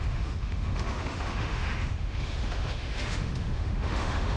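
Wind rumbling over a GoPro's microphone during a mountain bike descent on a wet trail, with the tyres and the bike rattling over rough ground in several short bursts.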